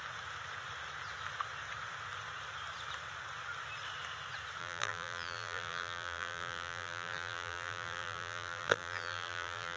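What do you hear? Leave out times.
Steady outdoor hiss with a few faint, short high bird chirps and a handful of sharp clicks.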